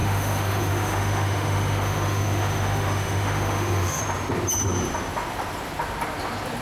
körnerstr., ubahn / subway - 1st floor below street level
subway, friday night